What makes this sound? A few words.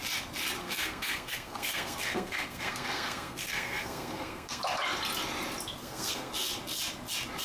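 safety razor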